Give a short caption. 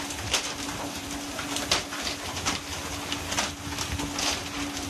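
Pole-and-line tuna fishing on a working boat's deck: a constant rush of water spray along the hull, a steady low hum from the boat, and frequent irregular sharp slaps and knocks as tuna are jerked aboard and land on the deck.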